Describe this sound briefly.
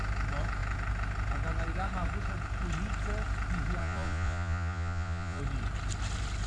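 Steady low outdoor rumble with a constant hum, under faint distant voices.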